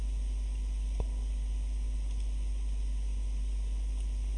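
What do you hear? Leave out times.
Steady low electrical hum of the recording setup.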